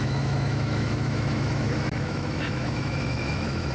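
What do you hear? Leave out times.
An engine running steadily at a constant speed, a continuous low hum.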